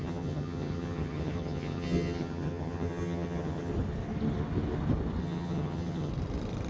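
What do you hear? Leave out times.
Small motorcycle engines running steadily on the move in street traffic.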